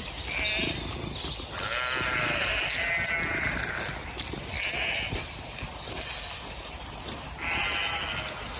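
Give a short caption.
Zwartbles sheep bleating again and again.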